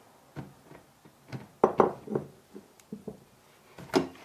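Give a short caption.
Electric hand mixer with twin wire beaters whipping caramel into whipped cream in a glass bowl.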